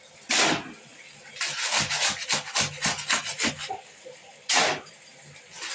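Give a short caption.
Shovel scraping, turning and slapping wet concrete that is being mixed by hand on the floor.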